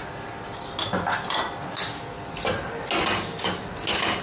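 Wooden spatula scraping and knocking against a kadhai while stirring and breaking up milk powder roasting in ghee. A quick run of scrapes and taps starts about a second in, roughly two a second.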